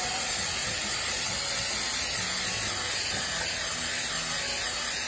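Aerosol can of Rust Check High Build Stone Shield undercoating spraying steadily, one continuous hiss.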